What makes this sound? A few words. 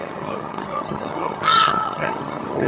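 referee whistle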